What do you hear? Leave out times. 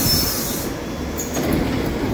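London Underground Piccadilly line 1973 Tube Stock train coming to a stop: brakes squeal thinly.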